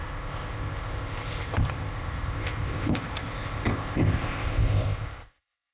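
Low steady rumble inside a car, with a few sharp clicks scattered through it and a low swell near the end, then the sound cuts off suddenly.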